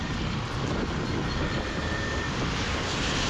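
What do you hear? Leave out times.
Steady wind rush and engine noise from a motorcycle riding along a rain-soaked road, loud and unbroken.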